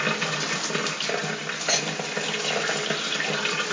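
Shower running, a steady hiss of water spraying into a shower stall.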